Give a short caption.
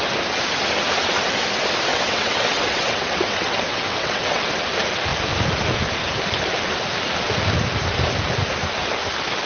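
Water from a stepped cascade fountain spilling down its tiers and splashing into the pool below: a steady rushing.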